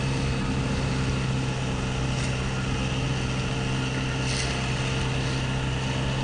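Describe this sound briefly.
A motorboat's engine running at a steady speed, with water rushing and splashing along the hull as the boat moves across choppy lake water.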